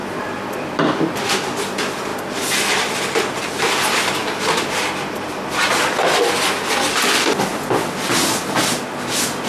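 Objects being handled and set down on a shelf, with a sharp knock about half a second in. Bursts of paper rustling and crackling follow as a large paper poster is rolled up.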